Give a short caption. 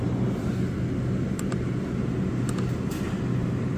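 Steady low hum of the Holden Commodore VZ's 3.6 L V6 idling, with a few faint light ticks over it.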